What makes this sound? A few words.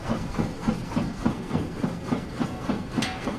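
machine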